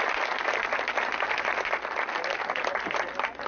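Audience applauding, thinning out to a few scattered claps near the end.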